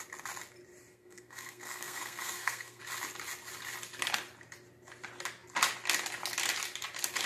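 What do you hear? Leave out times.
Plastic packet crinkling as dry dessert crumbs are poured and shaken out of it into a small plastic bowl.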